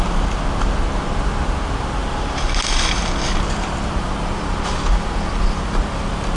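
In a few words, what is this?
palm frond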